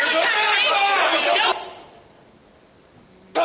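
Several people's voices talking at once in a crowd for about two seconds. The voices stop suddenly, there is a near-quiet pause, and they start again near the end.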